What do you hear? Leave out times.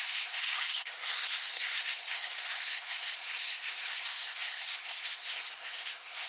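Rapid dry scratching of a small dye brush scrubbing through beard stubble.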